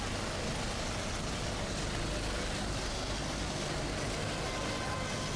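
Steady low rumble of street traffic, with a vehicle running close by.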